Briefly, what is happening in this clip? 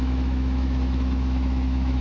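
An engine running steadily at a constant speed, a low droning hum.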